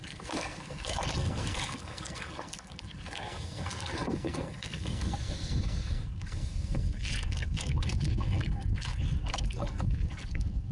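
Wind buffeting the microphone over water slapping around a small outrigger boat, a low rumble that grows stronger about halfway through, with scattered sharp clicks and knocks of gear being handled on board.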